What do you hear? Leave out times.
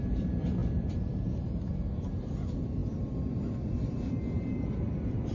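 Airliner cabin noise in flight: a steady, loud low rumble of engines and rushing air, with faint steady whining tones above it and a few light clicks.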